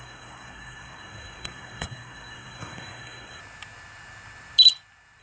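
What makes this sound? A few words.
camera shutter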